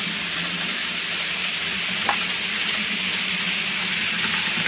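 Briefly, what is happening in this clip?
Model trains running on a layout: a steady rolling hiss and rattle of small metal wheels on rails over a faint low motor hum.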